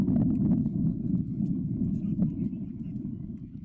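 Open-air sound of a football match on a camera microphone: a steady low rumble, with players' faint shouts about halfway through. It gradually fades toward the end.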